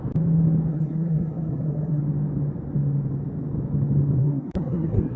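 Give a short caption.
A car on the move: steady road and engine rumble with a low hum.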